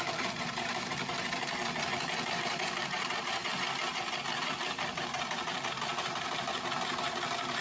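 Horizontal post-boring machine drilling lengthwise through a wooden post. It runs steadily with a dense, rapid rattle throughout.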